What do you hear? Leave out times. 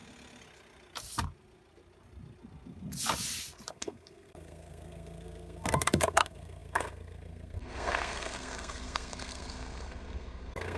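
A car tyre rolling over and crushing brittle objects one after another.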